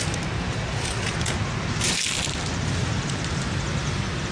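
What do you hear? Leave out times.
Steady outdoor background noise.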